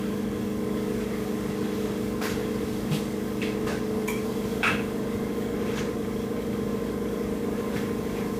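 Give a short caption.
A steady low hum with a few faint short clicks.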